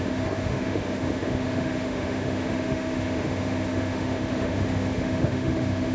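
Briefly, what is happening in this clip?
Motorboat engine running at a steady cruising speed, an even drone that does not change, with wind and water noise from the boat's movement.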